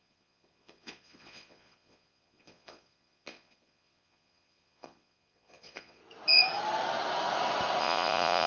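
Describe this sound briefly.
A few scattered clicks and taps.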